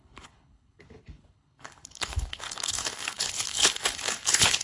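Foil wrapper of a trading-card pack crinkling and tearing as it is ripped open, starting about two seconds in after a few faint clicks of handled cards.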